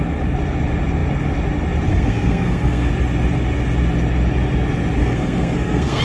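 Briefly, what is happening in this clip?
Steady low hum of a ship's engines running.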